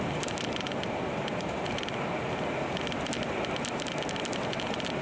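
Steady running noise inside a moving vehicle, with bursts of rapid clicking rattles at several points, busiest in the second half.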